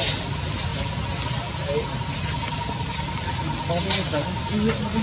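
Insects droning steadily at one high pitch, over a low rumble.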